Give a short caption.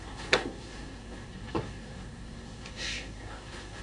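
Scattered sharp knocks and taps, about seven in all and unevenly spaced.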